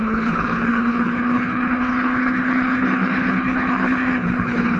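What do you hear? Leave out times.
Aprilia RSV4's V4 engine running hard at speed, its pitch rising and falling slowly as the throttle is rolled on and off through the corners, over a steady rush of wind.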